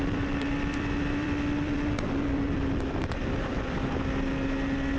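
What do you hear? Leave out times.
BMW S1000RR inline-four engine heard from on board at highway speed, with a steady drone under constant wind rush.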